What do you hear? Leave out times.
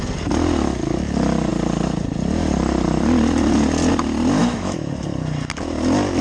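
Off-road dirt bike engine revving and easing off over and over as it is ridden hard, with short sharp knocks here and there.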